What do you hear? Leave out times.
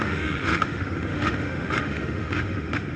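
Many race quad engines running together on a dirt start line.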